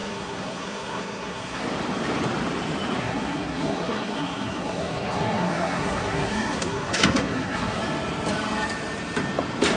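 Hydraulic metal-chip briquetting press running, its power unit giving a steady mechanical hum with a few faint steady tones. Two sharp clanks sound, about seven seconds in and just before the end.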